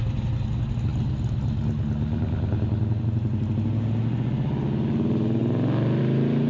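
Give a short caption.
Car engines as cars drive out of a car show lot.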